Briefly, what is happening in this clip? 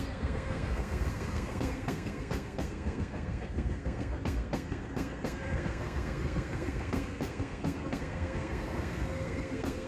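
An ICE-T electric multiple unit passing close at low speed: a loud rolling rumble with a steady hum, and a string of sharp wheel clicks as the wheelsets cross rail joints and points.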